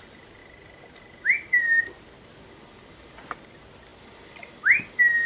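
A person whistling twice, about three and a half seconds apart: each whistle swoops up and then holds briefly on one note. A single faint click falls between them.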